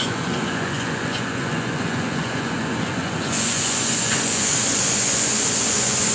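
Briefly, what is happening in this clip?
Metal spatula clanking and scraping on a flat-top griddle while chopped paratha and egg fry.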